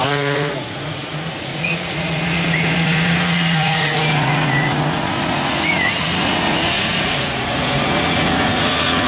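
Two-stroke Mobylette moped engines racing past, their pitch rising and falling as they rev and go by, several in turn.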